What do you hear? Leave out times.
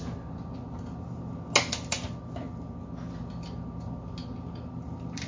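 Metal shears snipping through a sail catfish's spines.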